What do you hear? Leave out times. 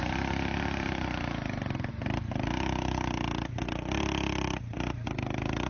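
Motorcycle engines running and revving, with people shouting over them.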